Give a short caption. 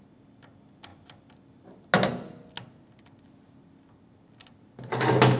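A small screwdriver clicking and scraping against the stamped-steel linkage of a record player's changer mechanism.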